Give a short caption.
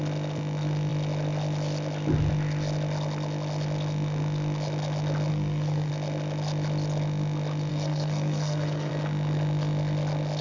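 Steady low hum of aquarium equipment running.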